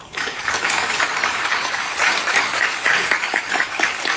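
Audience applauding, breaking out sharply a moment in and keeping on steadily.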